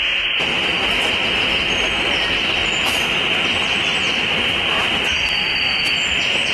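Steady background hiss with faint, short, high chirps scattered through it.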